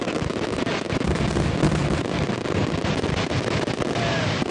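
Aerial fireworks going off in a dense run of bangs and crackling. Near the end comes a short whistling tone that rises and falls.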